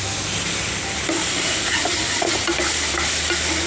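Finely chopped button mushrooms sizzling in a non-stick frying pan while a spatula stirs them, scraping and tapping against the pan in a series of sharp ticks from about a second in.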